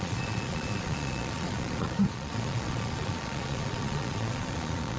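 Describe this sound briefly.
Laser cutter cutting MDF: a steady hum and hiss of its fans and air, with short whirring tones from the head's motors as it traces the cut.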